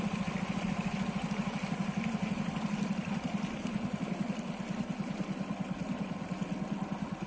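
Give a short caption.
Small boat's engine running steadily under way, with an even, rapid pulse.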